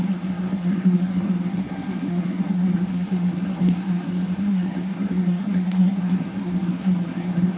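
A steady low hum, with a few faint small ticks of a needle and glass seed beads being handled.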